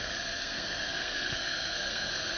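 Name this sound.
underwater ambience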